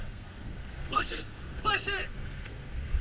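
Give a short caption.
Low, steady rumble of a Robalo boat running through rough water on its outboard motor, with people's voices calling out over it at intervals.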